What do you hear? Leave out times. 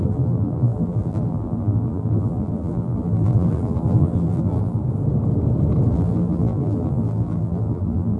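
Steady low rumble of tyre and road noise heard inside the cabin of a Mazda Biante minivan as it drives over a rough road surface.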